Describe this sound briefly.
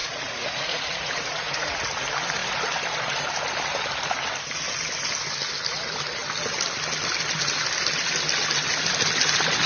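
Water running and splashing down a narrow mud channel over a plastic sheet and a bamboo screen into a clay-pot fish trap (paanai pari), getting steadily louder as the flow picks up.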